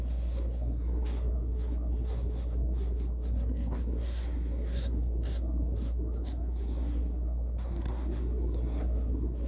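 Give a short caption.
Felt-tip marker rubbing on paper in many short strokes as squares are colored in, over a steady low hum.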